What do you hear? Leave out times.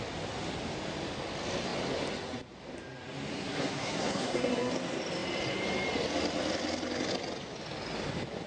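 Auckland AM class electric multiple-unit train running in along the platform and slowing to a stop.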